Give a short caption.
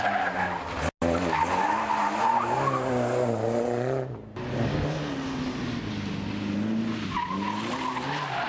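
Rally car engines driven hard on a loose dirt stage, revving up and dropping back again and again through the gears, with tyre noise on gravel. The first car grows louder as it approaches.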